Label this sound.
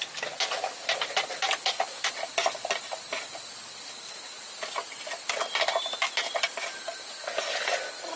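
clicks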